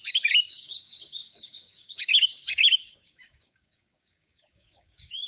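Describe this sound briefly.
Sooty-headed bulbuls (kutilang) calling.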